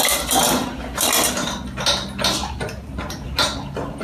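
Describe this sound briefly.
Dogs eating dry kibble from stainless steel bowls: irregular clinks and clatters of kibble and teeth against the metal bowls, a few loud ones scattered among quieter rattling.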